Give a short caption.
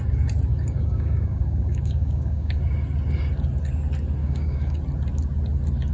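A feral tabby cat chewing food from a plate, with small irregular clicks over a steady low rumble.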